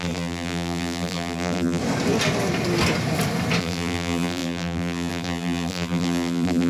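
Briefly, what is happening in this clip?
Boulders knocking, grinding and cracking against each other and a steel bucket as a JCB backhoe loader digs into a heap of rock. The loader's diesel engine runs underneath.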